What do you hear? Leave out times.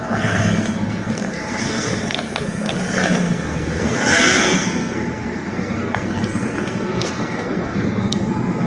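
Car driving on a country road, heard from inside the cabin: steady engine hum and tyre and road noise.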